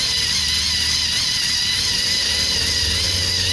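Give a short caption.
Handheld power drill turning an auger bit down into hard, dry dirt, its motor whine wavering in pitch as it labours in the tough ground.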